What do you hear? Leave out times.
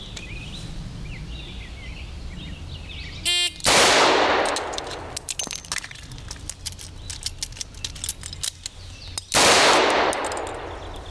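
A shot-timer beep.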